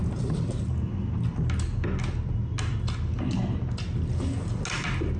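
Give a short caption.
Close-miked eating by hand: fingers mixing biryani rice on a plate, and wet chewing and lip-smacking over mouthfuls.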